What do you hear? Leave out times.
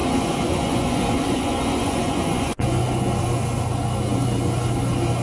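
Steady hum and hiss of ultrasonic probes and their equipment running in a water-filled tank.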